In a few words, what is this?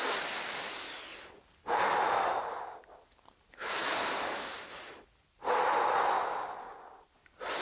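breathing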